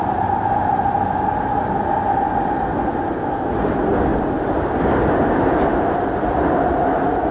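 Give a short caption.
Singapore MRT train heard from inside the carriage as it runs between stations.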